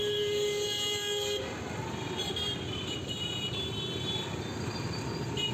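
A vehicle horn sounds for about a second and a half, followed by a few shorter, higher-pitched tones, over steady busy street traffic noise.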